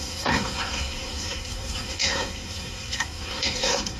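A utensil clicking sharply against a frying pan as strips of steak are laid in, three louder clicks a second or more apart with a few lighter ones. Between the clicks there is only a faint sizzle: the pan on the electric stove has lost its heat and is not hot.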